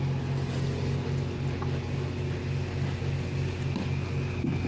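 Steady low hum of the reef aquarium's running pumps and equipment, with two light knocks near the end.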